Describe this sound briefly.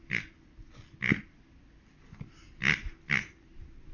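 A latex pig squeaky toy squeezed again and again, giving a dozen or so short, faint oinking squeaks at irregular intervals.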